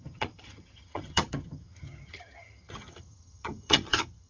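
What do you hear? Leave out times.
Plastic trim clips and the inner trim panel of a 2018 Honda Ridgeline in-bed trunk lid being pried loose with a plastic pry tool: a long run of irregular sharp clicks, snaps and knocks.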